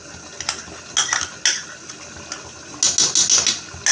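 A spoon clinking and scraping against a small bowl as fresh cream is tipped out of it into the curry: a few scattered taps, then a quick run of about six clicks a little after two and a half seconds in, and one more just after.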